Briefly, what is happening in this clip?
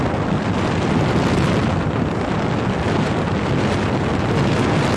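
Steady wind noise buffeting the microphone over the jet ski's engine and the rush of water as it runs under way across choppy water.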